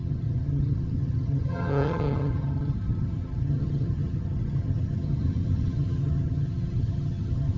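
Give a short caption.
Freight trains passing close by, with a steady low rumble of steel wheels on rail.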